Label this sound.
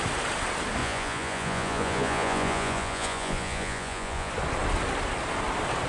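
ocean waves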